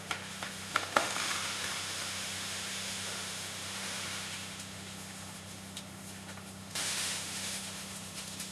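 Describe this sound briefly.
Ice-laden tree branches cracking and snapping.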